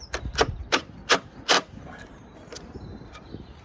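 Cordless impact driver tightening a screw through a wooden bird box into a wall plug. Its hammer action knocks in a short run of sharp impacts, about five in the first two seconds, as the screw bites and pulls the box in, with that "dook" sound. A couple of fainter clicks follow.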